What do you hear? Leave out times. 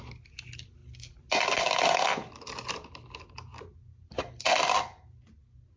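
Dice and small plastic game pieces clattering into a clear plastic jar as they are dropped in and stirred by hand, in a series of rattling bursts separated by short pauses.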